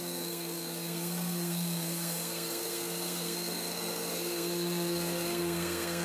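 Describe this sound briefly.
Bernina 6100 upright vacuum cleaner running at full power on carpet, a steady motor hum and high whine over airflow hiss, as it is pushed back and forth picking up scattered rice.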